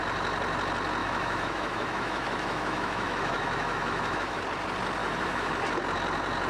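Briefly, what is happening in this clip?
Scania R500's V8 diesel engine running steadily while it drives the loader crane's hydraulics, with a thin, steady high whine over the engine.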